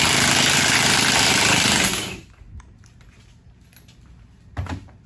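Impact wrench running for nearly three seconds, spinning the locking nut off the golf cart's splined steering shaft, then stopping. A single knock follows about four and a half seconds in.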